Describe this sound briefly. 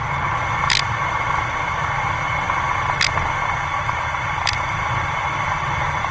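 Steady wind and road rumble picked up by a camera riding on a road bicycle at speed, with a handful of short sharp clicks and rattles scattered through it.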